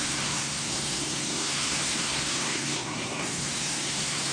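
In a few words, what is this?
carpet cleaner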